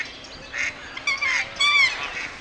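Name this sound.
waterfowl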